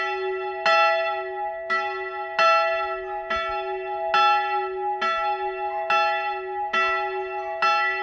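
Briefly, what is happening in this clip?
A single swinging church bell tolling with steady, evenly spaced strokes, each ringing on into the next. This is the one-bell pre-ringing that calls to a service half an hour before it begins.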